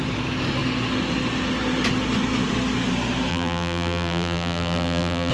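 Trailer-mounted generator sets running with a steady engine drone, which the crew suspects has something not working right.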